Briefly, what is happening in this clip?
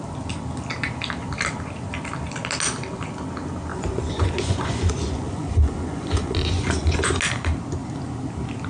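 Cat eating dry kibble from a ceramic bowl.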